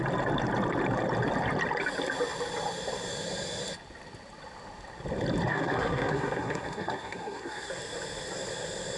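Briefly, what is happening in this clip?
Diver breathing through a scuba regulator, heard underwater.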